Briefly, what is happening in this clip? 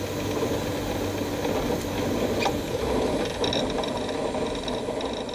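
Engine and propeller of a small open-cockpit aircraft, heard from inside the cockpit.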